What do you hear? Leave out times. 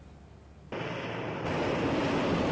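Missile launch.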